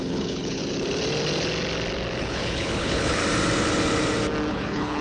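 Whirring, propeller-aircraft-like flight sound of a flying robot vehicle. It is a steady mechanical hum whose pitch slowly rises and then falls back.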